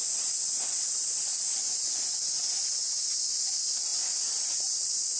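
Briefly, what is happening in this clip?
Steady, high-pitched drone of a dense insect chorus, unbroken throughout.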